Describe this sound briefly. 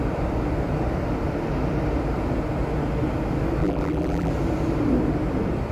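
Steady low hum of heavy machinery.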